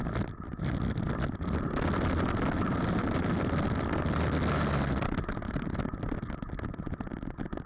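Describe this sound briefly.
Dirt bike engine heard from on the bike, running loud and repeatedly revving up and easing off as the rider works the throttle along the track.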